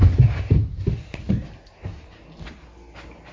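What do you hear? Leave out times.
Footsteps of a person in socks climbing carpeted stairs.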